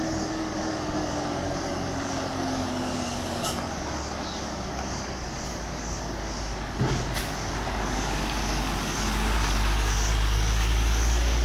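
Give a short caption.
Traffic on a steep hairpin bend: heavy diesel trucks, a Hino among them, with motorbikes and cars passing close.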